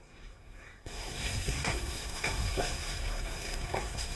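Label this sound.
containers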